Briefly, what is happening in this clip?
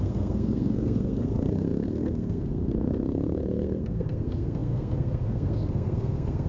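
Motorcycle engine running in slow city traffic over a steady low rumble.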